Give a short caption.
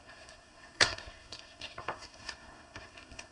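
White cardboard documentation sleeve being handled and opened by hand: light scrapes and small taps of paperboard.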